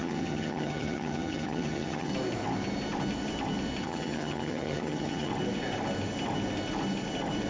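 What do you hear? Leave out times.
TZJD 1290S laser engraving machine running: its laser head driven back and forth along the gantry rail, motors whirring and reversing in a quick, even rhythm over a steady mechanical hum as it raster-engraves a stone tile.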